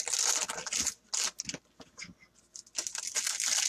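Foil trading-card pack wrapper being torn open and crinkled by hand, in quick crackly bursts. The bursts thin out for about a second midway, then pick up again near the end.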